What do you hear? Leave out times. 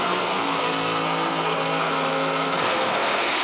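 Dragster engine running loud on the starting line with a steady high whine.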